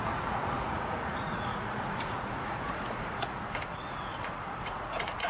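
A few light clicks of a hand tool, a nut driver being handled and fitted to a small fastener in the engine bay. They come in two small clusters, one about the middle and one near the end, over a steady outdoor hiss.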